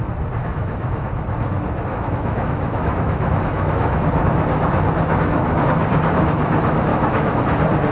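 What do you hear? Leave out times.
A Baldwin Mallet narrow-gauge steam locomotive approaching through a railway tunnel.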